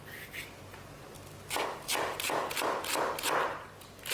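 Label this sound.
knife chopping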